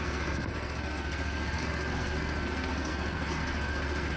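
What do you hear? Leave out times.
Wood-Mizer hydraulic portable sawmill's engine running steadily.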